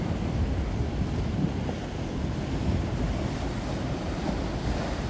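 Sea surf breaking and washing in choppy waves, with wind buffeting the microphone: a steady rushing noise over a low rumble.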